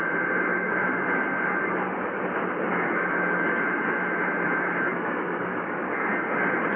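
Emergency Alert System SAME header data bursts played through an AM radio: three bursts of about two seconds each, a second apart, over a steady hiss of AM static. The bursts open a Required Monthly Test of the alert system.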